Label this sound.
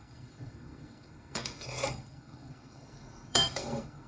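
spoon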